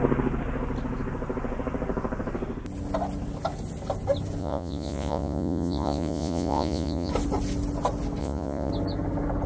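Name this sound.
chicken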